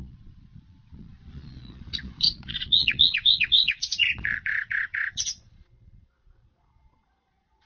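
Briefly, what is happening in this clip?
A songbird sings two phrases. The first is a run of quick falling whistled slurs that turns into about five repeated lower notes.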